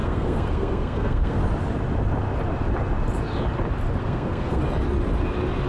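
Steady low rumble of wind and road noise on the camera of a moving motorcycle, with a brief louder bump about a second in.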